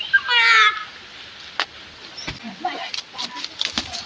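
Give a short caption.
A person jumps into a river: a short vocal whoop.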